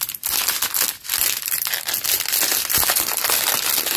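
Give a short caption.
A strip of small sealed plastic bags of diamond-painting drills crinkling and rustling as it is handled, in a dense, irregular run of crackles.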